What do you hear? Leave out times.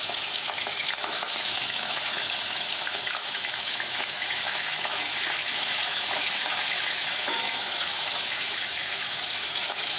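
Giant freshwater prawns (golda chingri) frying in hot mustard oil in a steel kadai.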